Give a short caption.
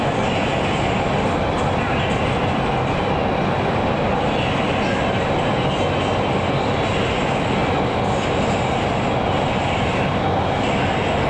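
Steady running noise of a Nanchang Metro Line 2 train heard from inside the passenger car: wheels on rail carrying the car along at speed, with a few faint clicks.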